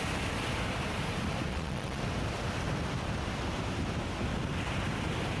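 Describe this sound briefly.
Ocean surf breaking on a beach.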